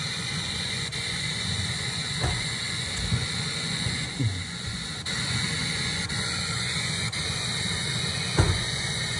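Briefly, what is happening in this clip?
FM radio static hiss from a Bang & Olufsen BeoSound 3, tuned between stations while its presets are stepped through, with a couple of faint ticks.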